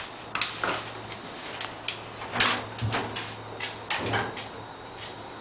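A run of clunks and clicks from the 1961 English Electric 4602 tumble dryer being handled, over a low steady hum.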